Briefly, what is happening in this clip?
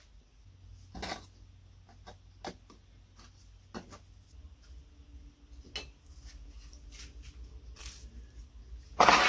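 Handling noise from an old kerosene stove's enamelled-steel wick holder being worked on a wooden bench.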